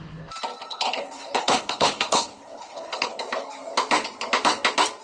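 Two quick runs of hammer blows on metal, each strike ringing sharply: hammer and chisel knocking at the rivets that hold the truck cab's steel firewall.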